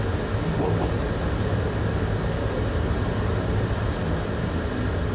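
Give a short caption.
Passenger train running, heard from inside the driver's cab: a steady rumble and hum with a few sharp clicks along the way. The sound eases off slowly as the train slows on its approach to a station.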